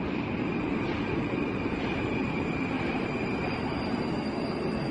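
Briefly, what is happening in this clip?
A Moskva-2024 (81-775.2/776.2/777.2) metro train running into the station and pulling alongside the platform, with a loud steady rumble.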